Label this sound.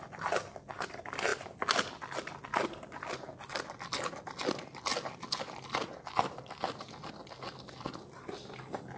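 dog chewing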